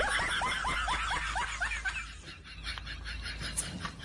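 Laughter: a quick run of short falling 'ha' sounds, about five a second, that dies away after about two seconds.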